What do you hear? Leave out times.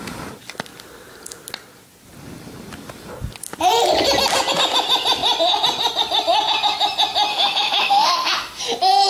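A baby's belly laugh.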